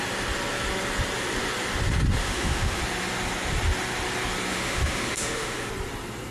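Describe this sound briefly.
Giant computer fan cooling an LED heatsink, running steadily with a low hum underneath.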